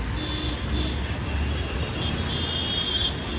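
Steady low rumble of street traffic, with a high steady tone that comes and goes, strongest about two seconds in.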